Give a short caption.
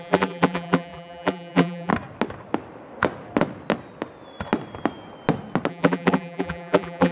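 Starmine fireworks barrage of peony, chrysanthemum and kamuro-giku shells.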